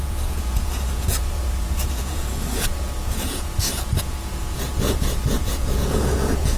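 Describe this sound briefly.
Fingertips rubbing and blending oil pastel across a painted board, a dense run of short scratchy strokes over a steady low hum.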